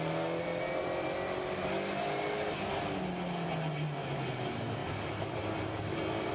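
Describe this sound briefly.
Turbocharged Volvo 360 race car's engine, heard from inside the cabin, pulling hard on track: the revs climb, drop and climb again several times as the car accelerates, changes gear and slows for corners.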